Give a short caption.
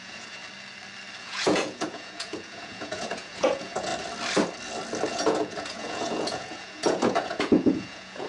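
Two Metal Fight Beyblade spinning tops launched into a plastic stadium, whirring and clashing with sharp clicks and clatters.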